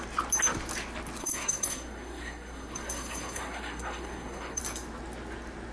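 Two poodles play-wrestling, with short whimpers and brief scuffling sounds that come in a few quick clusters, most of them in the first half.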